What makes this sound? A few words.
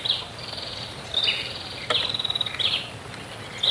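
chirping wildlife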